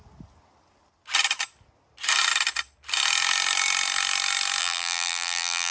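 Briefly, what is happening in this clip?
A 3/4-inch impact driver hammering a steel Pylex foundation screw down into tough clay ground: two short bursts on the trigger.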